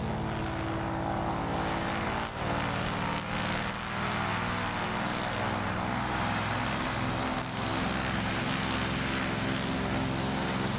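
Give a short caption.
Two Pratt & Whitney R-2000 Twin Wasp radial engines of a de Havilland Canada DHC-4 Caribou, with their propellers, running during the takeoff run.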